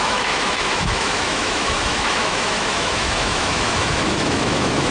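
Heavy rain pouring steadily onto a wet street and balcony, a constant hiss with a few sharp taps from close drops in the first two seconds or so.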